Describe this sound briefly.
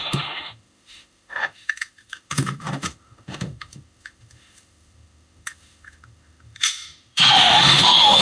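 Toy packaging and plastic parts being handled.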